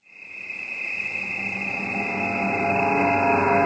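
An eerie soundtrack bed fades in from silence: a steady cricket-like chirring over a low drone of several held tones, slowly growing louder.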